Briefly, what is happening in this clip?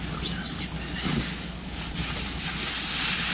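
Clothing rustling as camouflage hunting pants are tugged on.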